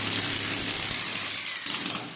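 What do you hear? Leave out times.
Electric demolition hammer with a chisel bit hammering and chipping porcelain floor tiles loose from their mortar bed.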